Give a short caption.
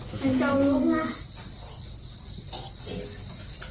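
Insects chirring in one steady high-pitched note that never lets up.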